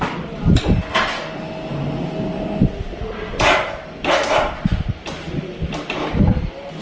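Knocks, clicks and rubbing of a small camera being handled and set down, with two short rustling bursts about halfway through. A denser, steadier sound sets in about seven seconds in.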